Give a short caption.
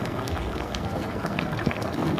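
Soft-shell turtle and chicken stew boiling in a pot set into the table: a steady bubbling hiss with many small pops.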